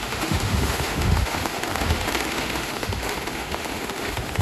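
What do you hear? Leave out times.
Heavy rain falling in a strong wind, an even hiss of rain with irregular low gusts buffeting the microphone.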